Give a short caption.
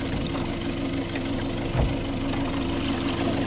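A 115 hp outboard motor idling steadily.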